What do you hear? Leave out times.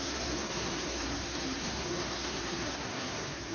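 Tunnel car wash equipment running: a steady hiss of water spray over spinning cloth brushes, with a constant motor hum underneath.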